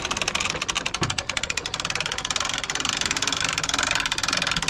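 Hand-cranked geared winch on a boat trailer being wound in on its webbing strap to pull the boat up onto the trailer, its ratchet clicking rapidly and evenly.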